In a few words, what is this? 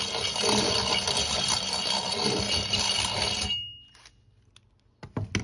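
drill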